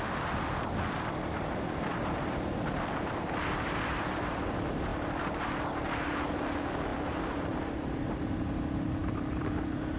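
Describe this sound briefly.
Yamaha XT250's air-cooled single-cylinder engine running at a steady cruising speed, its pitch drifting only slightly, with wind noise on the microphone.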